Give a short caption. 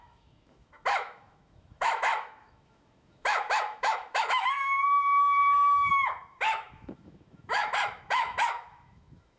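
Hand-held coyote howler call blown to imitate a coyote's threat bark howl: runs of short, sharp barks, each leading into a drawn-out howl that rises, holds a high steady pitch and falls away, repeated about half a dozen times.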